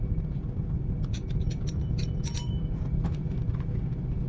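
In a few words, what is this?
plumbing fitting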